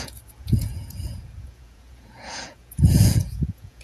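Tarot cards handled in the hands: a few soft rustles and light taps as the deck is shuffled and sorted, with one fuller rustle about two and a half seconds in.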